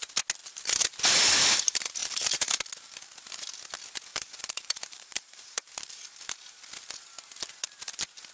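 Sped-up clatter of a DeWalt DW733 thickness planer being put back together: a dense run of quick clicks, knocks and rattles of metal parts and tools, with a loud burst of hiss about a second in.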